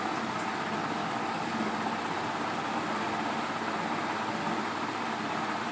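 Steady background room noise: a constant low hum and hiss, with no distinct strokes or knocks.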